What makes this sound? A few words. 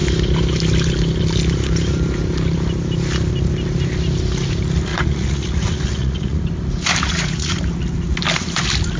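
engine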